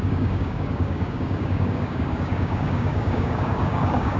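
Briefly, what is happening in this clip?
Steady low rumble of downtown street traffic from the street below.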